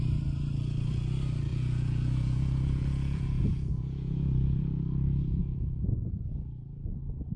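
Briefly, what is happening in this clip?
Yamaha WR250R's 250 cc single-cylinder four-stroke engine running.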